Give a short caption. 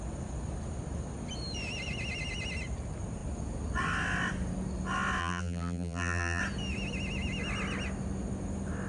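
Birds calling in several bouts: runs of short repeated caw-like calls mixed with higher, wavering trilled calls.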